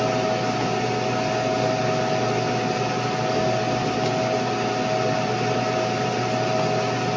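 Fume extraction fan running steadily on a laser cutter as it cuts Kydex, drawing the smoke off through a flexible aluminium duct: an even whir with a steady hum tone.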